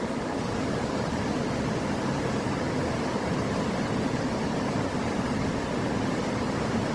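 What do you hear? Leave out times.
Floodwater rushing in white rapids over a submerged embankment, a steady, unbroken noise.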